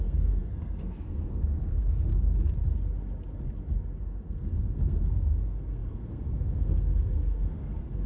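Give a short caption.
Car cabin road noise.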